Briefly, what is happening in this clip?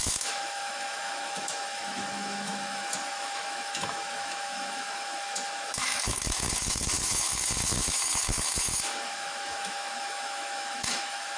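Flux-core wire welder arcing in three bursts, tack-welding steel angle iron and rebar.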